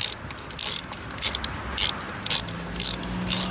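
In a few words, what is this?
ratchet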